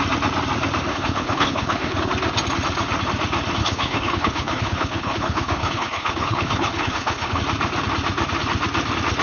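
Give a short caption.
Công nông farm vehicle's single-cylinder diesel engine running steadily with a fast, even firing beat.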